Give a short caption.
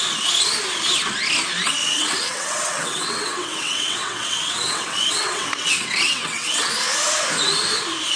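Slot car's small electric motor whining at speed.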